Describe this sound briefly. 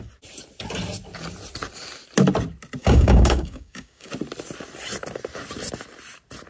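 Scattered knocks and thumps of a wooden ladder and a long-handled snow shovel being handled and set in place.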